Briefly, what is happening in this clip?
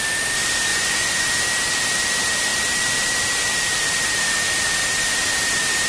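Steady rushing hiss inside a Symphony light aircraft's cabin on approach.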